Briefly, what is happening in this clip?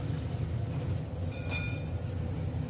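Electric heritage tram running along its track, heard from inside the car: a steady low rumble of the wheels and running gear.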